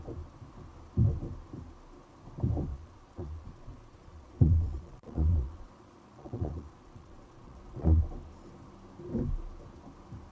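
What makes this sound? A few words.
water on kayak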